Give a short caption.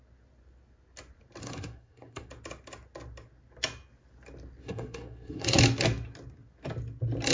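Odhner pinwheel arithmometer.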